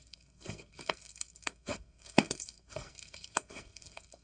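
Black slime with clay mixed in being squeezed, folded and pressed by hand, giving irregular crackly pops and crinkles: the light, sizzly sound of a clay-fizz texture.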